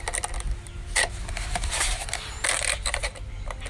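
Handling of a taped-together pair of plastic water bottles: a few light plastic clicks and crinkles, with a louder crinkle a little before the end.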